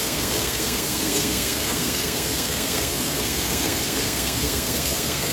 Soundscapes > Nature
RAIN-Samsung Galaxy Smartphone, CU Heavy Nicholas Judy TDC
nature, heavy, Phone-recording, rain